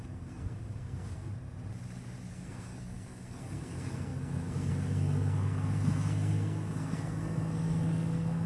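Film soundtrack played over home-theater speakers: landing-craft engines droning low and steady over choppy sea and wind, swelling louder about three and a half seconds in, with a short hiss of spray near the end.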